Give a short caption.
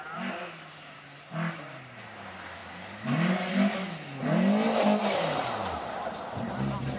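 Rally cars driven hard on gravel stages, one after another.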